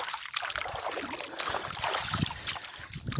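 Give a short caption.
Splashing and trickling water with many small scattered knocks as a cast net settles in shallow lake water on its rope.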